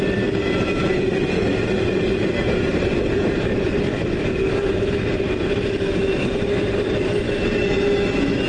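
Intermodal freight train cars loaded with trailers and double-stacked containers rolling steadily past, with a steady rumble of steel wheels on rail. Thin high tones from the wheels come and go over it.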